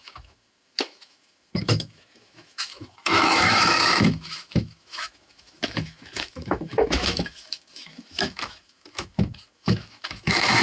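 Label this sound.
drill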